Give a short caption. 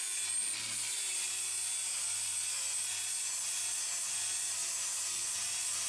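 Cordless angle grinder running steadily with an abrasive disc, grinding bark and wood off a log section. The whine holds throughout.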